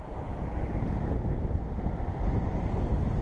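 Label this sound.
wind noise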